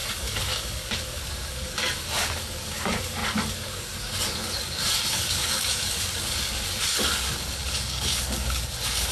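Nopales and freshly added eggs frying in a skillet: a steady sizzle with scattered crackles and pops.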